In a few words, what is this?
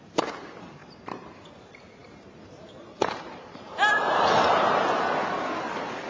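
tennis match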